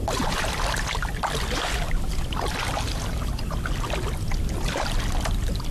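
Kayak paddle strokes: a double-bladed paddle dipping into calm sea water, with irregular splashes and water trickling off the blades, over a steady low rumble.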